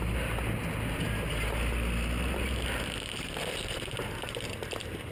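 Low rumble of wind and movement on the microphone as a player walks a dirt trail, with footsteps and scattered clicks of gear. About two and a half seconds in comes a quick, evenly spaced rattling run of clicks lasting about a second and a half.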